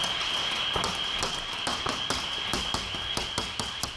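Airsoft gunfire: about a dozen sharp cracks of shots and BB hits at irregular intervals, closest together in the second half, over a steady high hiss.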